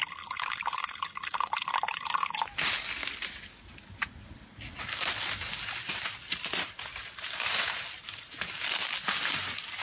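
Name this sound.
trickling water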